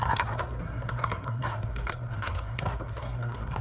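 A clear plastic bag crinkling and crackling as it is handled, with light, irregular clicks of long acrylic nails on the plastic.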